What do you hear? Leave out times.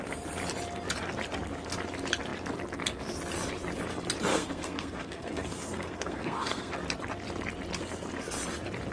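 Close-up eating sounds: wet chewing and lip smacking of a mouthful of rice, with frequent short clicks of wooden chopsticks against the bowl.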